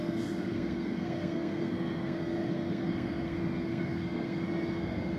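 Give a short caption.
Steady machine hum with one strong constant tone, unchanging in level.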